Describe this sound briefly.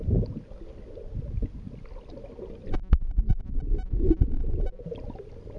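Muffled water noise picked up by a camera held underwater: irregular low rumbling and sloshing surges as it moves through the water.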